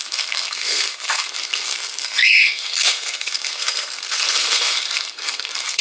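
Clear plastic packaging bag crinkling as hands handle it and work the USB cable out of it, with a brief louder squeak about two seconds in.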